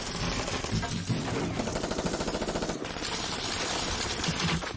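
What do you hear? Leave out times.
Sustained automatic rifle fire.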